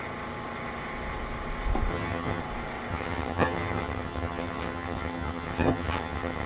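Glassware being handled on a bench: a few knocks and a clink as a glass beaker is moved, over the steady hum of the vacuum pump drawing the filtration.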